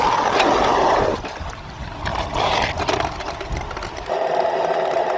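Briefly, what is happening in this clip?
Water gushing into a concrete channel.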